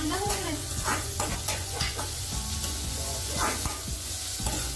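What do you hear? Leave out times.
Chopped onions sizzling in oil in an aluminium kadai, with a steel ladle stirring and scraping against the pan.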